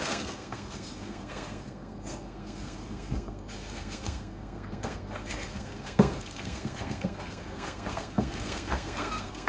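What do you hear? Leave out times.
Plastic packaging wrap rustling and crinkling as plastic-wrapped chair parts are handled in a cardboard box.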